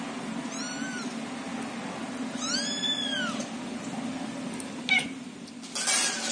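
Young Scottish fold and Scottish straight kittens meowing: high, thin calls that rise and fall in pitch, a short one about a second in, a louder one around three seconds, and another near the end over a burst of rustling.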